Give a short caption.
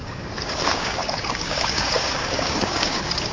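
River water swirling and splashing around a gloved hand groping in the current for a large hooked wels catfish at the bank, over the steady rush of the river.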